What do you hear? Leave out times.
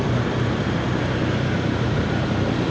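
Motorcycle engine running steadily while riding at street speed, with wind and road noise on the microphone.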